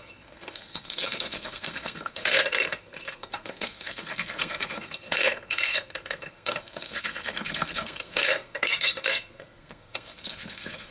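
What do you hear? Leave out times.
Knife blade scraping and clicking against a plate as garlic is mashed and chopped on it, in irregular strokes.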